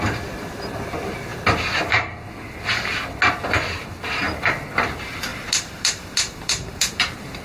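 Gas cooker's spark igniter clicking as the oven control knob is held in to light the oven burner: single sharp clicks at first, then a quicker run of about three clicks a second near the end.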